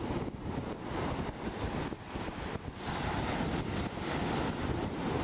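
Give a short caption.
Strong gusty wind buffeting the microphone over the steady noise of heavy storm surf breaking on the shore.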